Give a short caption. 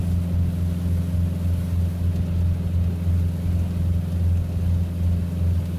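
Cessna 150's Continental O-200 four-cylinder engine and propeller running steadily in flight, heard from inside the cockpit as a loud, even drone with a hiss of air noise over it.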